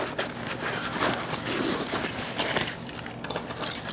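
Soft rustling and handling of a nylon camera sling bag as items are tucked into its pocket and the flap is lifted, with a few small clicks near the end.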